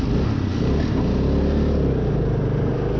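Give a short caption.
Craftsman riding mower, built up as a mud mower, with its engine running under load as it drives over rutted dirt; the engine note rises and falls slightly with throttle and load.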